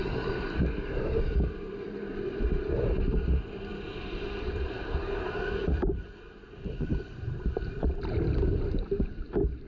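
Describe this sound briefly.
Muffled underwater sound picked up by a camera in the sea: a low rumble with irregular knocks and clicks.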